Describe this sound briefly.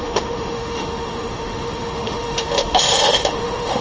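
Honeybees buzzing steadily around a wooden hive.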